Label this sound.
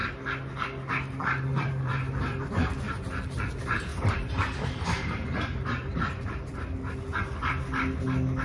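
dog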